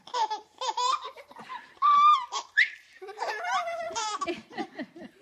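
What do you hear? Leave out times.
A baby laughing in hearty belly laughs and squeals.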